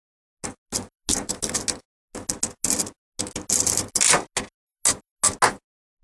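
Handling noises of a plastic mains plug being opened with a small screwdriver: scattered light clicks and taps of plastic and small screws, with a few brief scrapes.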